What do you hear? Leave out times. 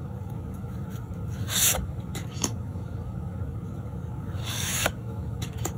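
Tarot cards being slid off the face of a deck one at a time.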